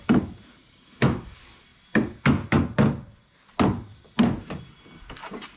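Rubber mallet striking the plastic inner panel of a Honda Ridgeline tailgate to seat its retaining clips: about nine dull thunks at an uneven pace, with a few light ticks near the end.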